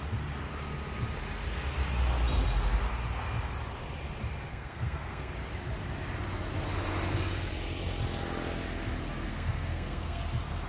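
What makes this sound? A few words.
diesel engine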